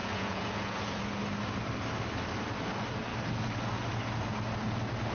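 Off-road truck's diesel engine running steadily under load as the truck crawls through deep mud, with a steady low hum.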